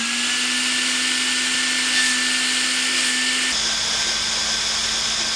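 Hairdryer's small DC motor spinning up a 3D-printed fan and then running with a steady whine and a hiss of air; the pitch drops a little about two-thirds of the way through. No bang: the brake cleaner is not igniting.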